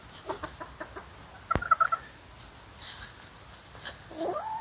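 Bantam chickens clucking softly while foraging: a quick run of short clucks about two seconds in and a single rising call near the end, over faint rustling and ticking in dry leaves.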